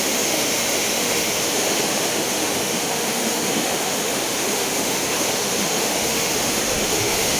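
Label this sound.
floodwater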